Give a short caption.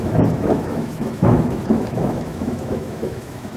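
Heavy rain falling.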